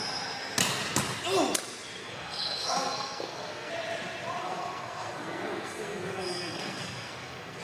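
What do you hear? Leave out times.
Volleyballs being hit and bouncing on a gym floor, sharp smacks at irregular intervals with each one echoing around the large hall. Voices can be heard in the background.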